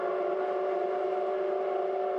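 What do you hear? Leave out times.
Passenger coaches rolling past close by with wheels clattering on the rails.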